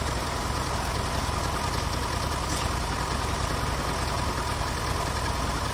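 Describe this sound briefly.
Large band sawmill machinery running steadily, a continuous mechanical drone with a steady hum in it that does not change.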